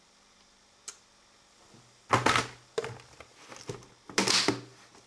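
Handling and movement noises as a person gets up from a table and moves off: a couple of faint clicks, then two loud, brief rustling scrapes about two seconds apart.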